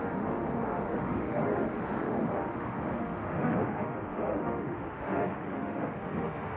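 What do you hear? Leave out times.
Jet noise from a B-1B Lancer bomber's four turbofan engines as it flies past, loud and steady with a rough crackle running through it.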